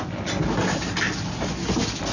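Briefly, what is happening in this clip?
Handling noise of hard plastic graded comic book slabs being moved and set down: rustling with several light knocks scattered through.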